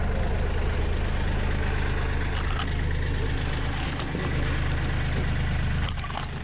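Bobcat compact tractor's engine idling steadily, with a few short knocks, the sharpest near the end.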